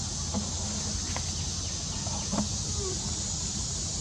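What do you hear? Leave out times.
Outdoor ambience: a steady high hiss over a low rumble, with a few faint, short chirping calls scattered through it.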